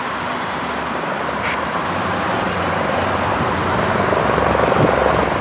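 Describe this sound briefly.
Search-and-rescue helicopter, a CH-146 Griffon, flying low overhead with steady rotor and turbine noise.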